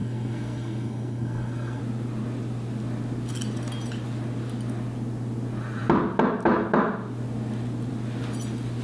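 Four quick, sharp knocks on a door, about three a second, over a steady low hum.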